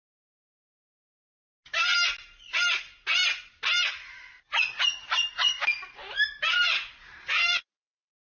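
A white cockatoo screeching: a string of harsh, loud calls starting about one and a half seconds in, with a quick run of shorter, sharper notes in the middle and two more screeches near the end.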